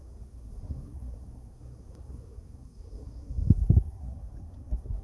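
Low background noise with a quick cluster of dull, low thumps about three and a half seconds in, like handling knocks while a gold pan of water and black sand is being swirled.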